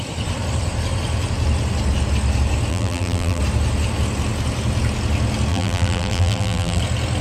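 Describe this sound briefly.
Chevrolet Corvette C7 Z06's supercharged 6.2-litre LT4 V8 idling steadily with a deep low rumble.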